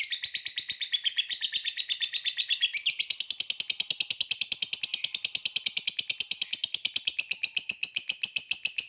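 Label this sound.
lovebird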